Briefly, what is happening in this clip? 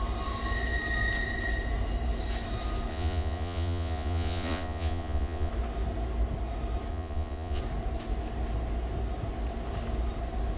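Passenger train running at steady speed, heard from inside the car: a constant low rumble and hum with scattered faint clicks from the wheels and track.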